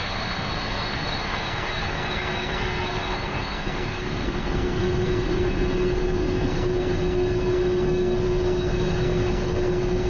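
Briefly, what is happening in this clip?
Jet airliner engines at takeoff power: a loud, steady roar with a held low hum and a high whine.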